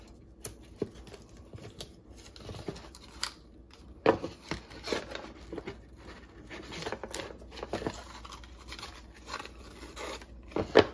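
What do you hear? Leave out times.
Paper and cardboard packaging rustling and crinkling as a coiled laptop charging cable is worked free of its paper wrap. Irregular small clicks and taps run through it.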